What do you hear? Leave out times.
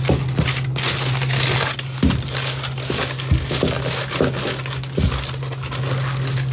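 A wooden rolling pin rolling pie dough on baking paper: the paper crinkles and rustles irregularly under the strokes, with sharp knocks of the pin.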